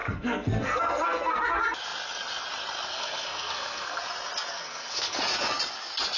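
Brief laughter, then a steady hiss with a vehicle moving. A few sharp knocks come about five and six seconds in.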